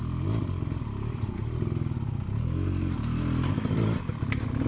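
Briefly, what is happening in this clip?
Off-road dirt bike engine revving under load as the bike climbs a rock step.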